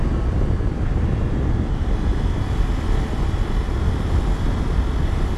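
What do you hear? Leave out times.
Steady rush of wind over the microphone of a Ducati Multistrada V4S being ridden at speed, with its V4 engine faint under the wind noise.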